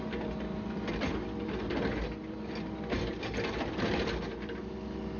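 Excavator's diesel engine running steadily, heard from inside the cab, with irregular scrapes and knocks as the bucket works the soil in the trench, the loudest about 1, 2.5 and 3.5 seconds in.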